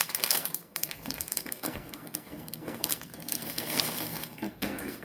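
Plastic candy bag crinkling as it is handled and carried, a dense irregular crackle that is loudest at first and thins out toward the end.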